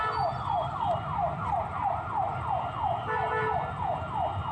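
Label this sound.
siren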